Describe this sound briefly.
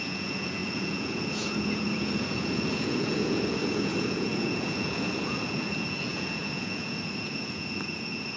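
Outdoor background noise.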